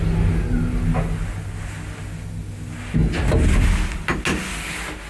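Asea Graham traction elevator running with a steady low hum that fades away as the car slows and stops. Then come a short rumble about three seconds in and two sharp clicks a second later as the doors open.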